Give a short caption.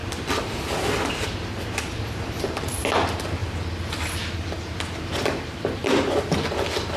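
Cardboard shipping box being opened and handled by hand.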